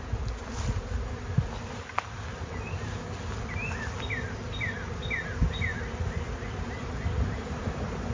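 Honeybees flying in and out of a row of hives, a steady hum of many bees working at once: a colony foraging hard with nectar coming in. Around the middle a run of short falling chirps sounds over the hum.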